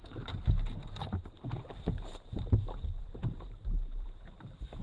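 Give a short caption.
Lake chop slapping and knocking against a fibreglass bass boat's hull.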